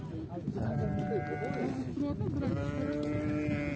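Sheep bleating: two long calls, each held at a steady pitch for about a second, the second starting just after the first ends.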